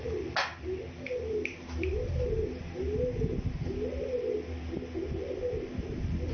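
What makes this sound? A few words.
pigeon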